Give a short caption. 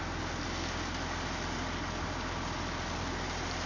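Fire engine running steadily at pumping speed to feed a hose line, with the hiss of the water stream striking the burned van.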